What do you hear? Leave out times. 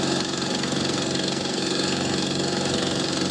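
Lister Petter AC1 single-cylinder air-cooled diesel engine running steadily.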